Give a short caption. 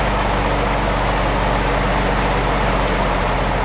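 Vintage metal-bladed Lakewood box fan running on high, heard close to its motor: a steady motor hum with the rush of air, running quietly now that its long-dry bearings have been oiled.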